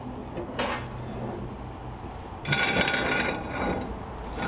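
Cast iron skillet scraping and clanking on the metal grill as it is shifted under the grill lid: a light click, then a loud ringing metal-on-metal scrape about three seconds in, followed by a few lighter clinks.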